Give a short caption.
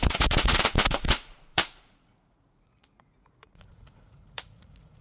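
Small whistling ground-spinner fireworks spinning and spitting sparks on concrete.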